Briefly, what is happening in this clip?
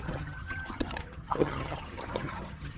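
Water trickling and lapping at the shoreline, with scattered small clicks and knocks throughout.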